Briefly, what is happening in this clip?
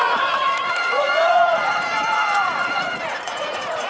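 Spectators at a football game talking and calling out together, many overlapping voices with no single clear speaker.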